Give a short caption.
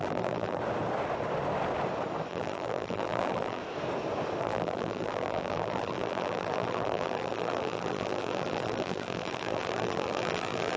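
Airbus A380's four Rolls-Royce Trent 900 turbofans running at taxi power: a steady jet rumble with a thin high whine.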